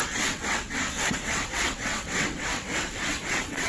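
Rhythmic dry rubbing, about three strokes a second, as jute twine is wound and pulled around a bundle of dry sticks. One sharp knock comes about a second in, and the rubbing stops near the end.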